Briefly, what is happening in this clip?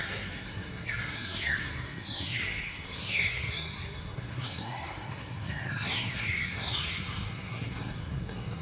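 Birds calling over and over with short, downward-sliding whistles, over a steady low hum.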